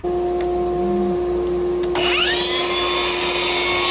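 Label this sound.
track saw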